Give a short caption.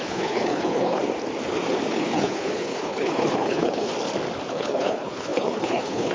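Sea waves surging and splashing against a rock ledge: a steady rushing wash of water.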